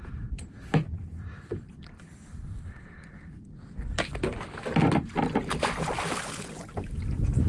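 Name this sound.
fish splashing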